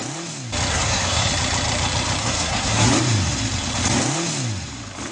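MV Agusta 750S four-cylinder engine running and revved three times, each blip a quick rise and fall in pitch.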